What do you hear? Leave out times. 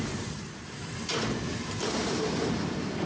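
Autocar ACX garbage truck's natural-gas engine running up to drive the Heil front loader's hydraulics, with a steady drone that comes and goes as the arms work. A dumpster held over the hopper is being emptied, and the steel container and arms make repeated loud clanks and bangs.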